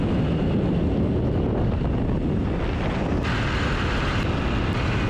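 Wind rushing over the microphone of a camera moving with a group of road bikes, a loud, steady rumble. About three seconds in, a brighter hiss comes in abruptly.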